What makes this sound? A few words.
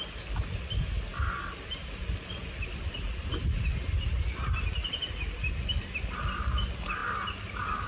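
outdoor ambience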